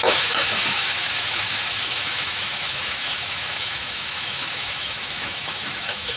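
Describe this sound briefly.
Chicken and leafy greens stir-frying in a metal wok: a steady sizzle with a spatula scraping and knocking against the pan.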